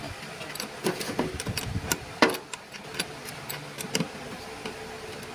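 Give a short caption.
Scattered light metallic clicks and taps of hand tools on the screws and metal housing of a jacuzzi air blower motor being reassembled.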